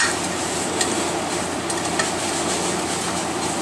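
Hydraulic motorcycle jack being worked up to the frame: one sharp click just after the start, then a few faint light ticks over a steady low hum.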